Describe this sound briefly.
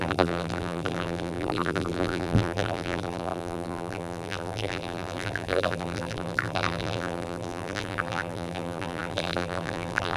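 Kayak paddle strokes dipping into calm water.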